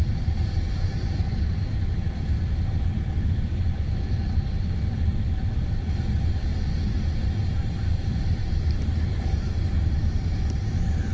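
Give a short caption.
Airliner cabin noise on final approach: a steady low roar of the jet engines and rushing air.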